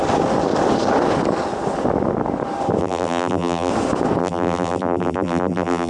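Snowboard scraping over packed snow as the rider carves down the slope, mixed with wind buffeting the camera microphone. A louder scrape comes near the end.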